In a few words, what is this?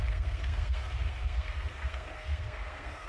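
wind noise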